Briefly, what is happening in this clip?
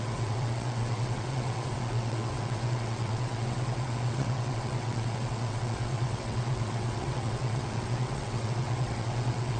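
Steady low hum of a portable air conditioner running, unchanging throughout.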